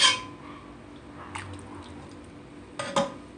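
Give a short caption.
Metal ladle clinking and scraping against a pot and a serving dish as cooking juice and onions are spooned over chicken thighs.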